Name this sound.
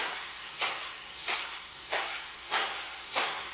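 steam locomotive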